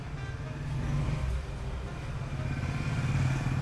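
A motor vehicle engine running steadily at low revs, getting louder near the end.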